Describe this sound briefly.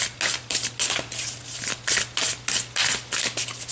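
An oracle card deck being shuffled by hand.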